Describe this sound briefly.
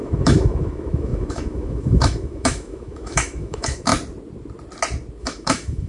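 A ceiling fan's metal ball pull chains clicking against each other and the fixture as they swing, about fifteen sharp, irregular clicks, over a low rumble.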